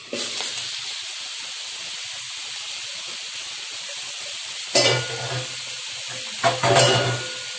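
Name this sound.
frying food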